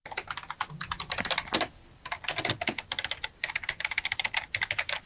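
A run of quick, irregular, sharp clicks with a short pause about one and a half seconds in, ending on one louder click.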